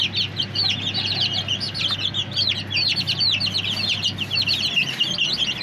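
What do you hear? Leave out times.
A flock of young Aseel chicks peeping busily and almost without pause, with a hen clucking among them.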